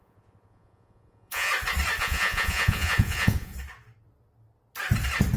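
Kawasaki Vulcan 750's freshly rebuilt liquid-cooled V-twin being started for the first time after a full rebuild: two tries on the electric starter, one of about two and a half seconds and a shorter one of about a second and a half, with uneven thumping. Each stops without the engine settling into a steady idle.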